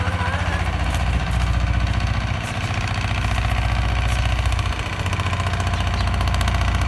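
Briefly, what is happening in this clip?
A steady low engine hum, like a motor idling, running without a break, with a few faint clicks over it.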